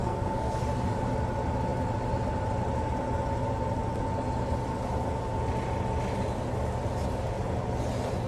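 Electric commuter trains standing at a station: a steady low hum of their onboard equipment, with a steady high whine that weakens about six seconds in.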